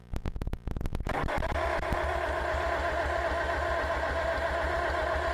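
A few sharp clicks, then about a second and a half in the Farmall Cub's four-cylinder gasoline engine starts being cranked over in an even rhythm. It turns over without starting, as there is no fuel in it yet; the cranking is only to check for spark at the plug.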